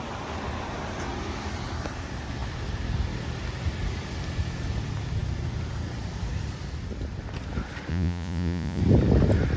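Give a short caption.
Outdoor street noise.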